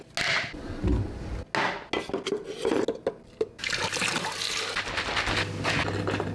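A plastic powder canister being handled and opened, with a series of clicks and knocks. About three and a half seconds in, a kitchen faucet lever is turned on and water runs.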